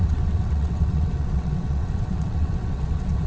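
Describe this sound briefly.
Cummins ISX12 inline-six diesel of an MCI D4500CT coach running steadily at a constant pitch, with no revving or braking.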